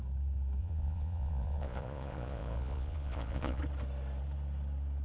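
New Holland skid steer's diesel engine running steadily under load as the machine drives through deep snow with its bucket, with a few short knocks and clatters from the loader. The sound cuts in suddenly just after the start.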